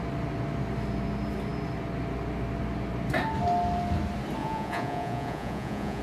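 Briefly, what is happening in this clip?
MTR M-Train running with a steady hum as it stops at a platform.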